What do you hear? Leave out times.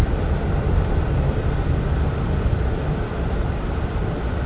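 Steady low rumble of a sleeper train's passenger coach under way, heard inside the car: the running noise of the wheels and bogies on the rails.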